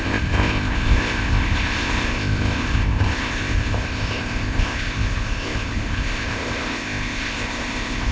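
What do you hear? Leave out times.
Dirt bike engine revving on sand.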